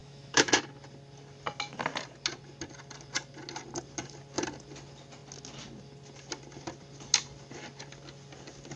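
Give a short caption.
Plastic Lego bricks clicking and clattering as they are handled and pressed together by hand: irregular small clicks.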